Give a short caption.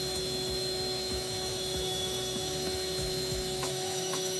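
CNC router spindle milling end-grain wood, a steady whine at constant pitch with the cutter's noise and scattered short ticks.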